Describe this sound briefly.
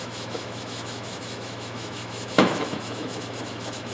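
Small wire brush scrubbing a wooden hammer handle, a steady scratchy rubbing, broken by about five sharp knocks.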